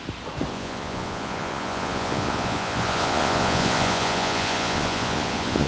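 Surf breaking and washing up a sand beach, a wash swelling about two and a half seconds in, with wind buffeting the microphone.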